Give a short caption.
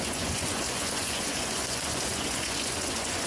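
Heavy rain falling and pattering steadily during a thunderstorm.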